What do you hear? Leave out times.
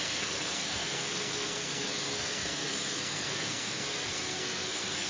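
100 A air plasma cutter's torch arc firing on a CNC plasma table.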